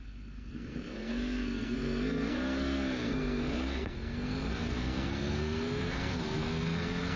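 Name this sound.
motorcycle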